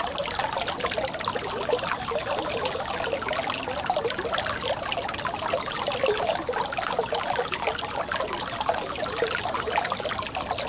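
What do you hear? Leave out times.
Brook babbling steadily: a continuous trickle of water full of quick little gurgles.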